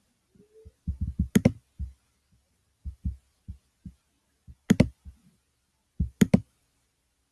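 Handling noise from hands on plush toys and the recording device: scattered soft, low thumps with three sharp clicks spread through.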